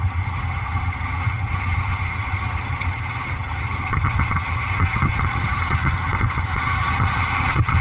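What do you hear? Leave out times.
Specialized Big Hit 3 mountain bike riding fast over a rough gravel and dirt track, heard from a helmet-mounted camera: tyre rumble and wind noise with frequent sharp knocks and rattles from bumps.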